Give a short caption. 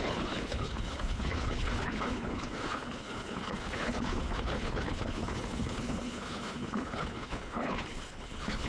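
Mountain bike descending a rough dirt and gravel trail at speed: continuous tyre noise over loose stones and dirt, the bike rattling over the bumps, and wind rumbling on the microphone.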